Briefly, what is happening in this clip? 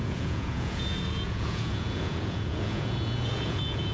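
Engines of a procession of motorcycles and scooters riding past one after another, a steady, dense low rumble of many bikes at once.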